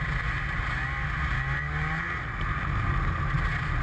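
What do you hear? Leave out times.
Snowmobile engine running at speed, its revs rising and falling again and again as the throttle is worked.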